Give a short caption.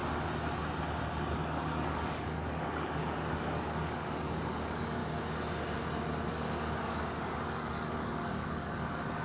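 Powered parachute's engine and pusher propeller droning steadily overhead.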